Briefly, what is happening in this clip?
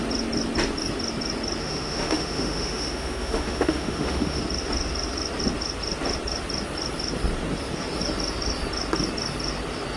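Insect chirping.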